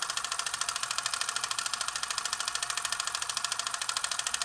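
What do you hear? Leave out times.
Film projector running: a steady, fast mechanical clatter.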